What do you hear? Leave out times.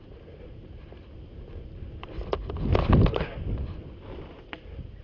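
Mountain bike rolling over a dirt forest trail.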